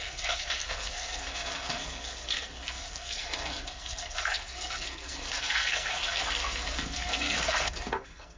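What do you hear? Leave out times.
Diluted bleach solution pouring steadily from a plastic bucket into a funnel on the well cap and running down into the well.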